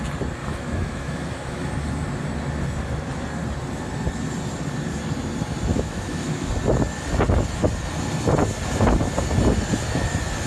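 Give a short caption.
Vögele Super 1800-2 tracked asphalt paver's diesel engine running steadily, with a constant high-pitched whine over the drone and a few brief louder bursts.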